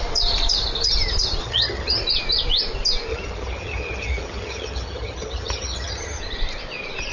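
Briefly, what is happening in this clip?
Spring woodland birdsong.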